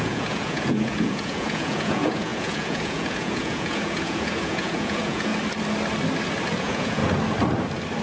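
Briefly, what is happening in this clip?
Sennebogen 735 E log handler's diesel engine and hydraulics running steadily under load, with a handful of sharp knocks from logs in the grapple.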